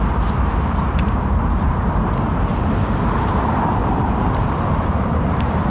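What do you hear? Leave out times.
Steady motorway traffic noise with a heavy low rumble, and a few faint ticks scattered through it.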